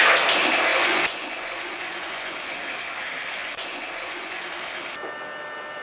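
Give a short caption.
Bathroom sink tap turned on and running.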